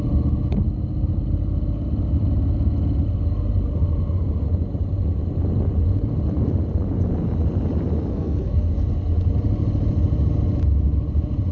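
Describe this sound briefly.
Honda NC700 motorcycle's parallel-twin engine running at low speed, a steady low rumble.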